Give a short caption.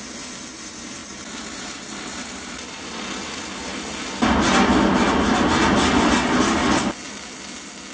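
MIG welding on sheet steel: the arc crackles and hisses in several runs, stopping and starting again a number of times.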